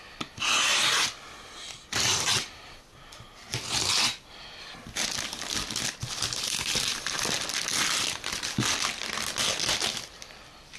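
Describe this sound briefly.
Plastic mailer bag being torn open and crinkled by hand, in repeated irregular bursts, with handling of the cardboard box inside.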